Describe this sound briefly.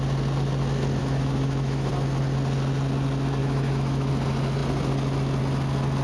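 Cabin noise inside a Robinson R44 helicopter descending to land: the steady, even drone of its rotors and six-cylinder Lycoming piston engine, with a strong low hum.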